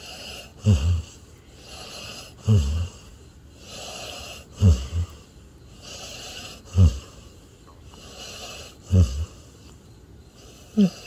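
A sleeping border collie–Australian shepherd mix snoring in a steady rhythm. There is a short, low snore about every two seconds, six in all, and each one is followed by a softer, airy breath.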